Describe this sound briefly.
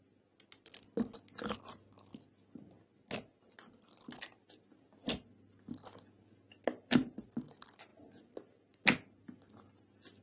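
Hands pressing and kneading glossy slime.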